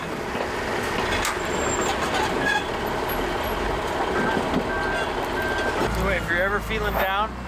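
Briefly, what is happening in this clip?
Heavy diesel engine running.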